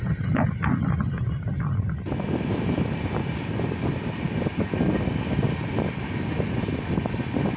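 A locomotive-hauled passenger train of red coaches passing close by: a loud, steady rumble of wheels on the rails, with irregular knocks and clatter from the wheels and bogies.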